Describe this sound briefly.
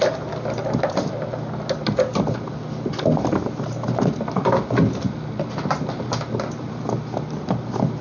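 Six-week-old kittens playing on a wooden floor: an irregular patter of small paws and light taps.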